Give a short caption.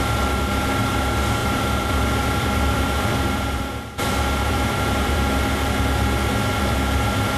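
Steady background hiss with a constant electrical hum and whine.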